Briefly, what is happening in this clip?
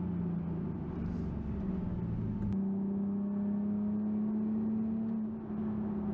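Nissan 370Z's 3.7-litre V6 with an Auto Dynasty cat-back exhaust, heard from inside the cabin while driving and working through the manual gearbox. The engine note climbs under acceleration and drops sharply at each gear change, several times.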